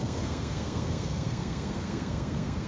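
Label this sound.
ocean surf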